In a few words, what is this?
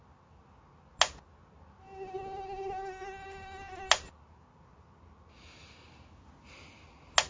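mosquito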